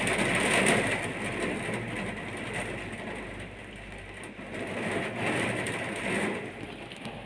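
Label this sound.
rain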